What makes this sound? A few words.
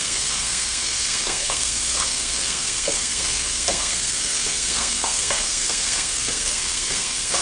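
frying food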